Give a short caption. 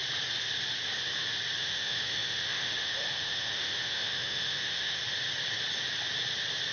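Steady chorus of insects, a continuous high-pitched drone in two pitches that does not change.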